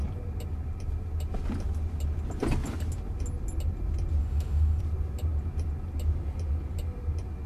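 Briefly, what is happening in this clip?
Cabin noise inside a Jaguar I-Pace electric car driving slowly: a steady low rumble of tyres on the road, with a couple of faint clicks.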